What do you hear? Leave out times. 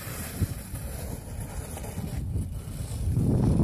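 Wind buffeting the phone's microphone on open ice.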